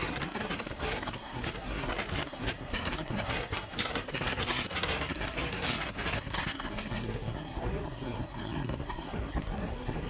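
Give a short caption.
Wind rushing and buffeting over the microphone on a moving passenger train, over the steady rumble of the train running.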